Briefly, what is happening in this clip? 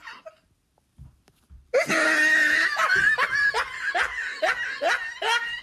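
A person laughing in bouts.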